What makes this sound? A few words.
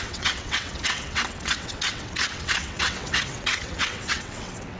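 knife and pepper mill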